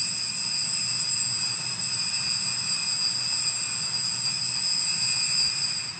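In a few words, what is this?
bells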